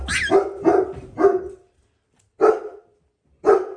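Adult Dalmatian barking: a quick run of about five deep barks over the first two seconds, then two single barks about a second apart.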